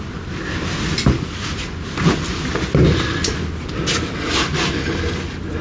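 A person climbing up through a narrow rock crevice in a cave: scattered scrapes, rustles and knocks of hands, body and clothing against the rock, with one sharp knock about two and a half seconds in.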